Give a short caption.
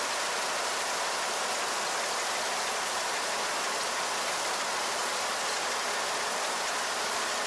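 Four-row rice combine harvester running steadily under load as it cuts and threshes heavily lodged rice: a loud, unbroken mechanical noise from the engine and working parts, with a faint hum.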